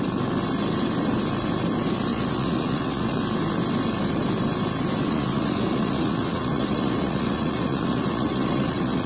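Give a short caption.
Air-cooled motorcycle engine driving a wooden propeller, running steadily with a dense rumble and the whirr of the spinning blades.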